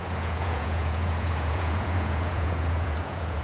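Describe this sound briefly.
Outdoor ambience with no speech.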